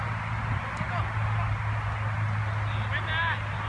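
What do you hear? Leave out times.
Distant shouts and calls from soccer players on the field, short and scattered, over a constant low rumble.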